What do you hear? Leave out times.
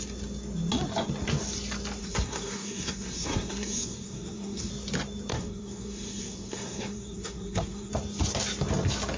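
Paper being handled against a steel ruler on a cutting mat.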